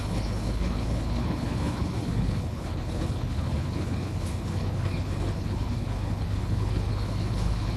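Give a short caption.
Scania K230UB Euro 5 bus's rear-mounted five-cylinder diesel heard from inside the passenger cabin.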